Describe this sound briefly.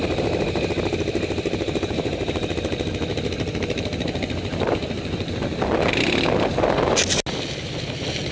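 ATV engine running steadily while riding over loose gravel.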